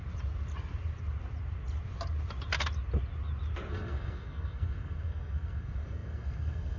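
Scattered clicks and knocks from handling a car rooftop tent as it is opened, the loudest a sharp double click about two and a half seconds in, over a steady low rumble.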